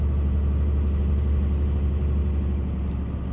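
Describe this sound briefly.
2002 Dodge Ram 2500's 5.9 Cummins straight-six diesel pulling steadily with a deep drone, heard from inside the cab while driving.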